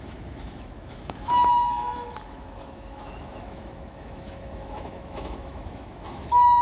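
Horn of an approaching WAP-7 electric locomotive, sounded twice. Two blasts about five seconds apart, each starting sharply and fading over about a second.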